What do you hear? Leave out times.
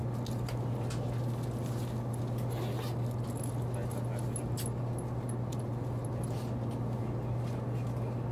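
High-speed rail station platform ambience: a steady low hum under a faint background wash, with indistinct voices and a few scattered clicks.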